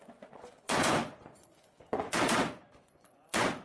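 Semi-automatic AR-style rifle firing three loud shots, about a second and a quarter apart, each with a short echoing tail.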